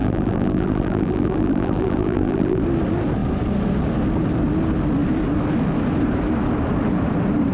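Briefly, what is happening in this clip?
A racing hydroplane's engine runs hard at speed, heard from on board, its note wavering a little up and down. A heavy rush of wind and spray lies under it.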